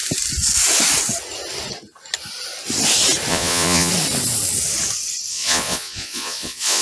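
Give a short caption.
Sausages sizzling on a small disposable charcoal grill: a steady hiss, broken by scattered clicks and knocks.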